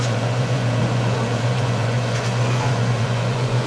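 A fan running with a steady low hum, over a faint even hiss.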